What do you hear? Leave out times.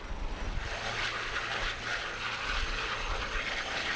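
Airbus H160 helicopter's twin turboshaft engines and main rotor running as it lifts off the ground.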